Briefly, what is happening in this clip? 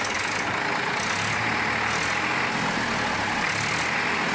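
Massey Ferguson 241 DI tractor's three-cylinder 2500 cc Simpson diesel engine running steadily. It has a crisp, strong sound, which the seller takes as the sign of an engine in excellent condition.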